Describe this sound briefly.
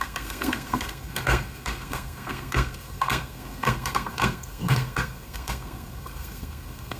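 Irregular clicks and taps of hands pressing a motorcycle helmet's padded liner and cheek pad into their plastic snap fittings.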